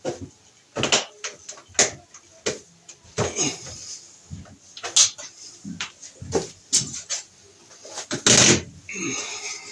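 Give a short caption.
Irregular knocks, clunks and rustles of a cable being handled and pulled through overhead wooden floor joists.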